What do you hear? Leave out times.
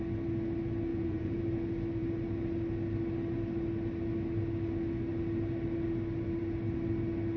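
Steady drone of a farm sprayer's engine and running gear heard from inside the closed cab, a constant hum over a low rumble.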